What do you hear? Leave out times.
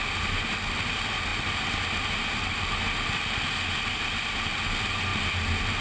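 Ford Puma 1.7-litre car driving at a steady pace on a wet road, picked up by a camera mounted on the outside of the car: an even engine note mixed with tyre and wind noise.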